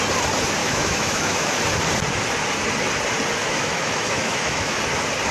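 Small waterfall spilling down a granite rock chute: a steady rush of falling and splashing water. A brief low rumble of wind on the microphone comes near the end.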